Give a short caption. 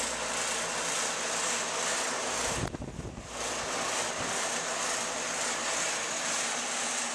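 Goodman central air-conditioner condenser running: a steady rush of air from its fan over a low hum from the compressor.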